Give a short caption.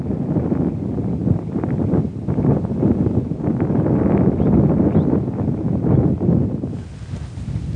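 Boots stepping and scuffing on rock and dry brush during a climb, with scattered sharp clicks, and long stretches of low rushing noise.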